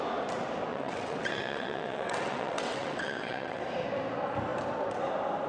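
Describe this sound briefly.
Badminton rackets striking a shuttlecock in a rally, as sharp irregular clicks in a reverberant sports hall, with voices talking in the background.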